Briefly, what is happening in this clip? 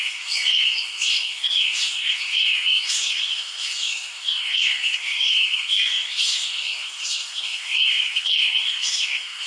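Small birds chirping: a dense, steady run of short high chirps, with no low sounds beneath them.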